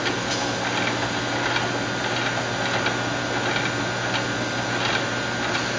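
Steady hum of lab machinery, with a few light clicks and taps as a 3D printer build pad is handled and set into a stainless steel wash tank.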